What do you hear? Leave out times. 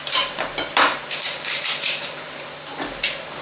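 Santoku knife slicing an onion and lifting off its papery outer skin on a wooden cutting board.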